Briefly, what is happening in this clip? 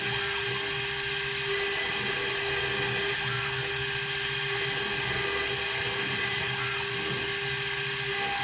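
The high-speed spindle of a CNC wood lathe's carving head running steadily with a high whine as it cuts grooves into a turned wooden spindle.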